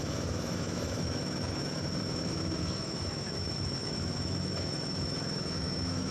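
Radio-controlled CAT excavator model running its electric drive with a steady mechanical whine as the boom, arm and bucket swing and curl into the dirt. A thin high tone joins about a second in.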